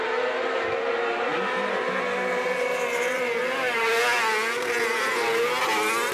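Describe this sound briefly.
Autocross buggy engines racing at high revs, several at once, their pitch rising and falling continually through gear changes and corners.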